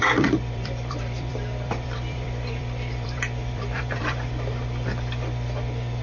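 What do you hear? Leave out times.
Close-miked eating sounds of pizza: chewing.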